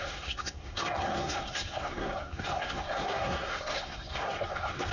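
A hooked fish thrashing at the surface of shallow, muddy pond water on a hand line, in a run of sharp splashes about once a second with water splattering in between. The splashing cuts off suddenly near the end.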